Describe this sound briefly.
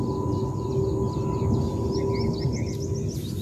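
Open-air ambience: a steady low background rumble with many small birds chirping over it.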